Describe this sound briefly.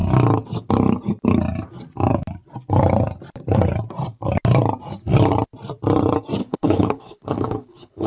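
Lion roaring.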